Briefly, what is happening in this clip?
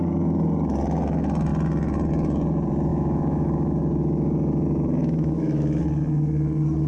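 Loud, steady drone of a large charter fishing boat's engines passing a few metres away, its propeller wash churning alongside.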